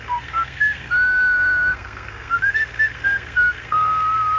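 A whistled tune: one clear tone moving through short notes, with a long held note about a second in and another near the end.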